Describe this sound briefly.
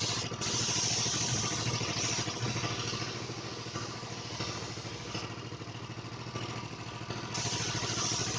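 A motor running steadily with a low hum.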